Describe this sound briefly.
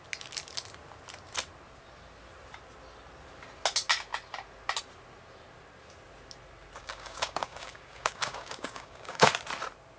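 Hands taking an Omron HV-F128 low-frequency therapy unit and its pads out of a clear plastic packaging tray: scattered plastic clicks, knocks and rustling.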